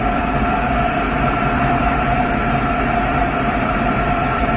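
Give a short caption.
Shop vacuum running with a steady, even whine while a cordless drill bores out a lead post connection on a forklift battery cell.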